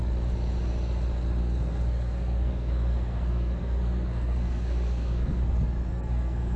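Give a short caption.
Steady low engine drone with a constant hum, unchanging throughout.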